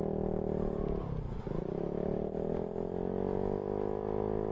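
Modified Honda Ruckus scooter engine running under way. Its pitch dips about a second in, then climbs back. The owner says it is running a little rich and needs rejetting.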